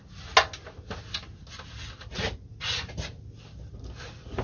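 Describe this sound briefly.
Hands handling loose electrical wiring at an open roof-vent frame.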